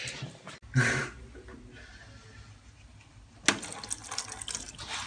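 Water running from a bottled-water cooler's cold tap with no cup under it, splashing onto the drip tray. There is a sharp click a little past the middle.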